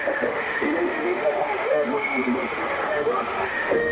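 A voice received over single-sideband on the 40 m band, coming through the Yaesu FTdx5000 transceiver with band noise under it. It sounds thin, with nothing above the narrow speech passband.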